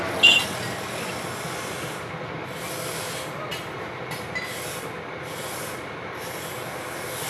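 Steady background noise with intermittent scraping and rubbing as hands handle a CRT TV circuit board on the bench, and one sharp knock about half a second in.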